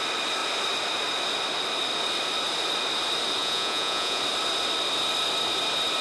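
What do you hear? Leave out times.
F-35A's single Pratt & Whitney F135 turbofan running at low taxi power: a steady high-pitched whine of several held tones over a rushing noise.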